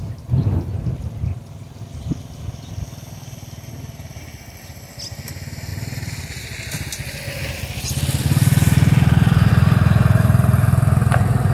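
A motor vehicle's engine hum grows louder from about five and a half seconds in, then runs loud and steady through the last few seconds as the vehicle comes near.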